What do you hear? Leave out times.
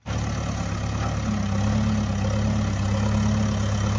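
Engine running sounds in several spliced segments that change abruptly.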